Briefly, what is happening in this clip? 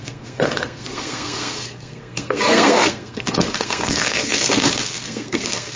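A sealed trading-card box being unwrapped and opened by hand: plastic wrap tearing and crinkling, cardboard and a metal tin being handled, and a small blade cutting at the pack, heard as a string of short rustling bursts and clicks.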